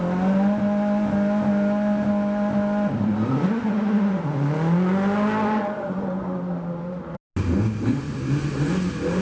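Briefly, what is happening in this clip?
Ford rally cars' engines (a Focus, a Mk2 Escort, a Fiesta), heard one after another in separate cuts. Each holds a steady idle and is blipped on the throttle, so the engine note swings up and down.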